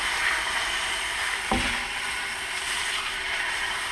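Ribeye steak frying in oil in a nonstick pan on a gas stove, a steady sizzling hiss. A single short knock comes about halfway through.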